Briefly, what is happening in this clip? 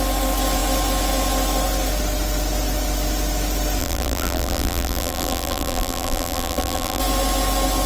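CNC lathe turning a metal part: a steady whine from the spindle and axis drives over a broad hiss.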